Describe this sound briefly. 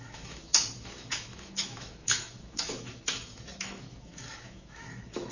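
Crisp deep-fried small fish being broken apart with the fingers, close to a lapel mic.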